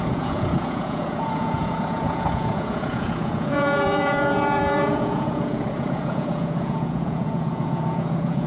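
CC 203 diesel locomotive running as it hauls a passenger train away, its engine rumble growing stronger near the end. About three and a half seconds in, its horn sounds one blast of about a second and a half.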